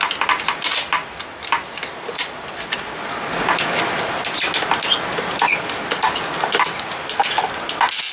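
Small screwdriver clicking and tapping irregularly against the terminal screws and wires of a plastic mains socket faceplate as the last wire is tightened in. A louder, brief scrape comes about seven and a half seconds in.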